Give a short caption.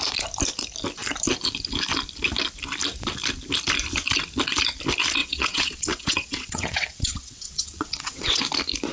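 Close-miked chewing of spicy braised abalone.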